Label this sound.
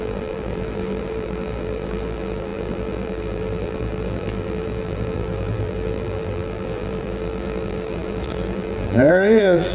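hand tools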